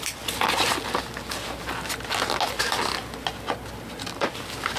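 Metal scissors snipping close to the microphone in sharp, irregular clicks, with crinkling of a wrapper between the snips.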